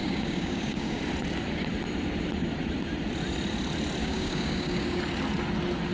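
Steady city street noise of traffic in the rain, with light taps about twice a second and a faint steady hum coming in about three and a half seconds in.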